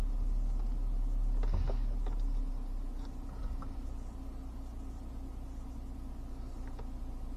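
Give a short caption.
Car cabin rumble as it drives slowly over a rough grass track.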